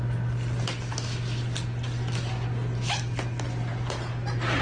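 Steady low hum of dental treatment-room equipment, with scattered small clicks and taps and a breathy rush near the end.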